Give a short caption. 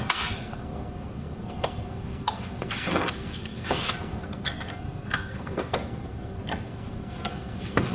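Metal clamps and tools handled and repositioned on a wooden workbench: scattered clinks, clicks and knocks at irregular intervals, over a steady faint background hum.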